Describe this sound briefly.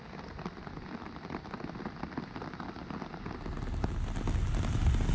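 Steady rain pattering on an umbrella overhead, a dense crackle of drops.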